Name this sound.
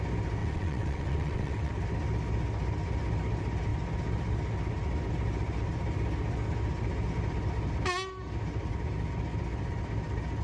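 diesel locomotive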